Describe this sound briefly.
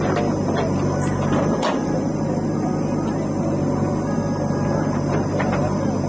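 JCB 3DX backhoe loader's diesel engine running steadily under load while the backhoe digs, with a steady whine over it and several sharp metallic knocks from the arm and bucket.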